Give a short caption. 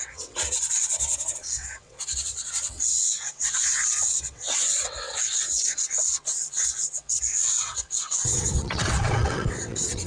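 Felt-tip markers drawing on paper in short, faint scratchy strokes with brief pauses.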